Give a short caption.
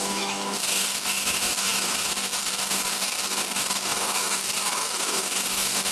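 Corded electric chainsaw cutting through a thick wood panel, running steadily and easing off briefly a few times.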